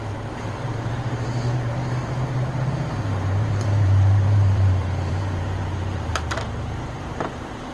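A low mechanical hum that swells around the middle and drops slightly in pitch, with a few light clicks and taps in the second half as a small paint jar is unscrewed and handled.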